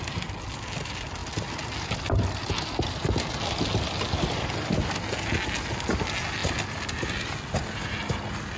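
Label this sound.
wheelchair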